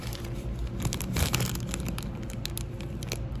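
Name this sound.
piping tip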